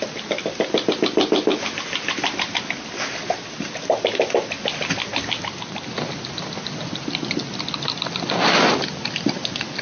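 A dog's jaws chattering in runs of rapid, even clicks, about ten a second, that come and go: the rhythmic jerking of canine distemper myoclonus. A brief breathy rush near the end.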